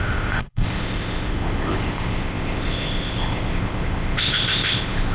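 Steady high-pitched chorus of insects over a low, even background rush, with a short run of rapid chirps about four and a half seconds in. The sound cuts out completely for an instant about half a second in.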